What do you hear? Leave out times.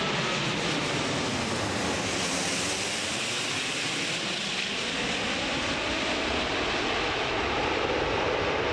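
Airbus A380 jet airliner passing low overhead on final approach.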